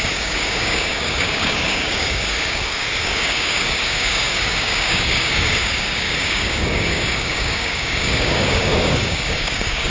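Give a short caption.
Wind rushing over the microphone with the hiss of skis sliding over snow on a downhill run.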